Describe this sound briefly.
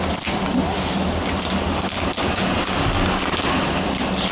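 Hakkake lining fabrics being handled and laid out: irregular rustling and crinkling with scattered sharp clicks.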